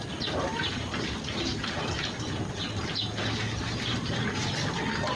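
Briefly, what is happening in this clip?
Pigs eating wet feed off a concrete floor: a steady run of small chewing and snuffling clicks. Chickens cluck a few times in the background.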